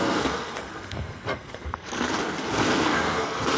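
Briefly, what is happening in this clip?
Engine of a tracked Argo amphibious ATV running as it drives through snow.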